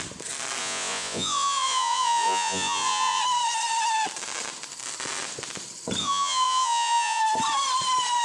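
Shogun 'Howler Monkey' 500-gram fireworks cake firing whistle shots: shrill whistles that each slide slightly down in pitch and overlap one another, punctuated by sharp launch and burst reports. Twice the whistling drops out for a second or two, leaving a noisy hiss.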